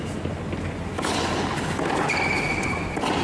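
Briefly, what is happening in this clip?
Tennis rally.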